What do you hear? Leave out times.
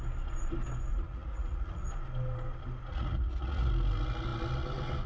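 Heavy vehicle's diesel engine running steadily at road speed, with tyre and wind noise on a camera mounted close beside the wheel.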